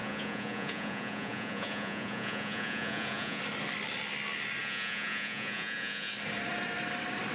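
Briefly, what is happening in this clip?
Metal-spinning lathe running with a steady hum while a hand-levered spinning tool scrapes and rubs against the rotating sheet-metal dome.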